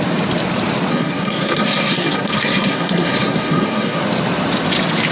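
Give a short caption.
Water splashing and dribbling in a small paddling pool as a child plays in it, with many small splashes throughout.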